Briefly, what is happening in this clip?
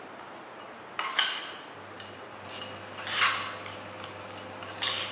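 Spatula scraping and clinking against a porcelain evaporating dish while moist soil is mixed in it, each knock making the dish ring briefly, in irregular strokes.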